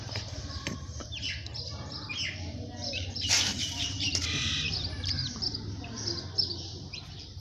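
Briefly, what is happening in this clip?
Young Aseel chicks peeping and chirping over and over in short high calls.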